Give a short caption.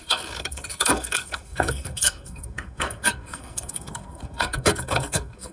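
Hand tools clicking and scraping on metal toy parts.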